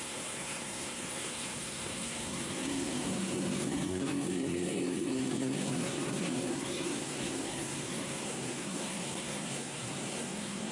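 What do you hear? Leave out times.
Steady rush of flowing river water.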